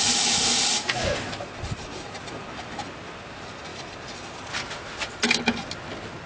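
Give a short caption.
Wood lathe spinning a wooden bowl while a gouge cuts it, heard in several short cut-together clips. One clip carries a steady high whine and another a steady pitched hum.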